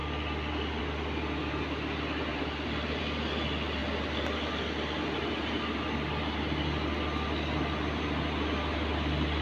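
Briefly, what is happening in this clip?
Indian Railways WAP-4 electric locomotive rolling slowly past at close range, giving a steady low electric hum and drone with a wash of running noise. It grows gradually louder as it draws level.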